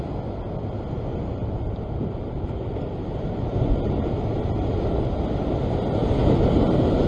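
Rough sea surging and washing against a rock ledge: a steady rush that swells louder in the second half, with wind on the microphone.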